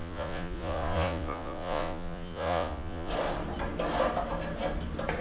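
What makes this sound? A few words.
wire scraping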